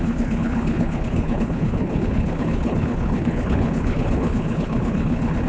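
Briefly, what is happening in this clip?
A wooden fishing boat's engine running steadily under way, with a constant low drone.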